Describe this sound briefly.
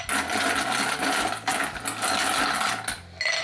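Ice cubes clattering and clinking as they are taken by hand from a metal bowl and dropped into a drinking glass, in several runs of sharp clinks with short gaps between them.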